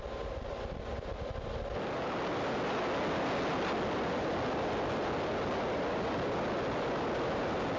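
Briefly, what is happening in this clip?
Steady in-flight noise inside a strategic bomber, engines and rushing air, in several abrupt cuts between shots.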